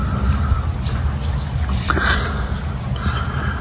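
Backyard hens pecking and eating at a watermelon bowl of mixed fruit, with faint pecking clicks and three soft, short clucks.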